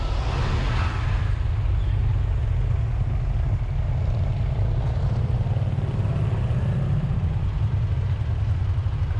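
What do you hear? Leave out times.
A motorcycle riding in city traffic: a steady low engine and wind rumble on a camera mounted on the bike.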